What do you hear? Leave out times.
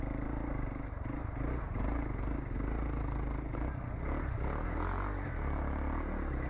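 Single-cylinder motorcycle engine running steadily as the bike is ridden.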